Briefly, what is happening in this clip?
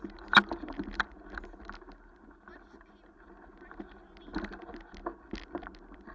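A bike and its handlebar camera rattling and knocking over a bumpy dirt trail, above a steady low hum.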